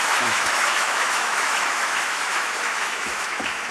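Audience applauding, gradually dying away near the end.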